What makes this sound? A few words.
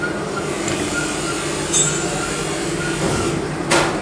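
workshop machinery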